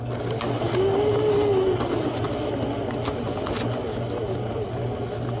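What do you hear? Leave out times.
Electric household sewing machine stitching slowly through paper without thread, its motor hum rising and falling in pitch as the speed changes on a tight curve. The needle ticks steadily.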